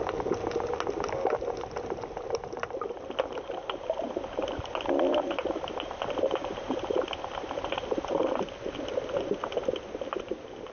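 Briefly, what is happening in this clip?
Underwater ambience picked up by a waterproof compact camera held under water off a rocky reef: a dense crackle of many small clicks over a watery hiss.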